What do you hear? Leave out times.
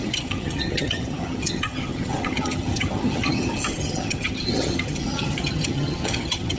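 Several people eating with chopsticks and spoons: scattered light clicks and clinks of utensils against plates and bowls, at irregular intervals, over a low steady background hum.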